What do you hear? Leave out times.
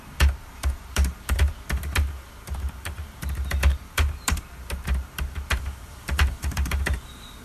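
Typing on a computer keyboard: quick, irregular key clicks with low thuds beneath them, in bursts and short pauses.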